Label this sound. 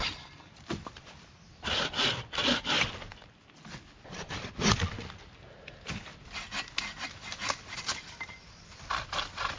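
bucksaw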